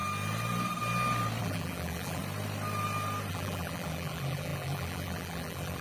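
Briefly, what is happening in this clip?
New Holland 3630 tractor's three-cylinder diesel engine labouring steadily under a very heavy pull, hauling two loaded sugarcane trolleys hard enough to lift the tractor's front wheels off the ground.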